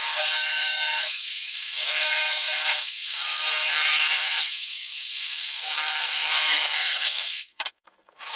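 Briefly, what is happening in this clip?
A plywood tilt mechanism with a toothed wooden sector clicks in a quick series of separate clicks as its handle is turned.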